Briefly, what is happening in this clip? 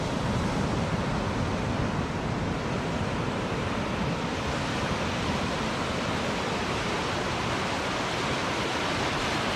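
Ocean surf washing up the sand at the shoreline, a continuous rush of breaking water and foam.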